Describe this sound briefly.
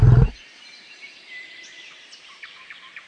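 American bison bellowing.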